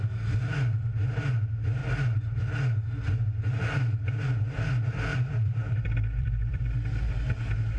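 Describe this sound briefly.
Dirt-track stock car engine running hard at racing speed, heard loud and close from inside the cockpit.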